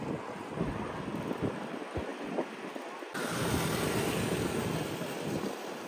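Wind buffeting the microphone: an irregular rumbling noise that gets louder and brighter about three seconds in.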